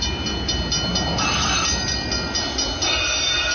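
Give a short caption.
A long freight train of autorack car carriers rolling steadily through a grade crossing: a continuous low rumble of wheels on rail.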